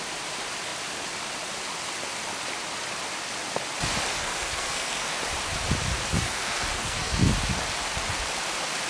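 Steady rushing of water from a stream and small waterfall. A few low thumps hit the microphone in the second half.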